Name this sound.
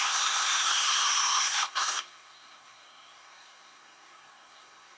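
power drill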